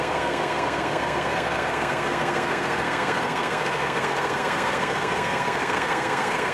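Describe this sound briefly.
Boat engine running steadily at an even speed, heard from aboard the moving wooden boat, with a fast, even low pulse under a loud continuous drone.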